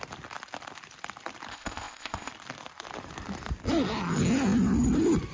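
Nylon sleeping bag and tent fabric rustling and crinkling in small irregular crackles as someone shifts inside a tent. About three and a half seconds in, a person's wavering voice sound lasts for about a second and a half and is the loudest thing.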